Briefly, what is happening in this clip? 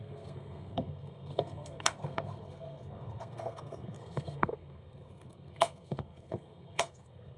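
Small hinged wooden boxes cut from log slices being handled: the wooden lids click and knock shut, with scattered sharp taps of wood on wood.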